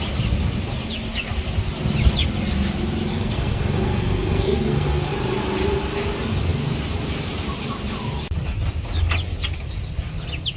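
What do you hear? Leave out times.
Chicken clucking at intervals.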